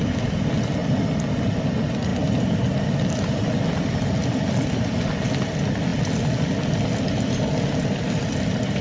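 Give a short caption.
Battered bass fillets deep-frying in hot oil in a Tembo Tusk Skottle pan: a steady sizzle with scattered small pops and crackles, over a steady low rumble.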